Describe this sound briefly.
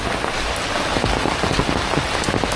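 Steady heavy rainfall hissing, with large drops tapping sharply and irregularly close by.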